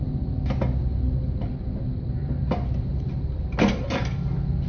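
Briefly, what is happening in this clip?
Stainless-steel perforated drum of a capsule polisher being worked loose and lifted out of its metal case, with a few sharp metal knocks and clanks.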